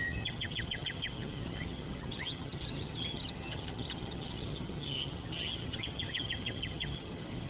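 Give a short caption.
A steady high insect drone.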